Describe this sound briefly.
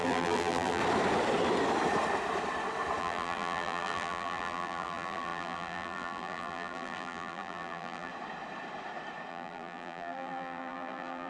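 WAP-4 electric locomotive and its passenger coaches passing close at speed, wheels clattering over the rail joints.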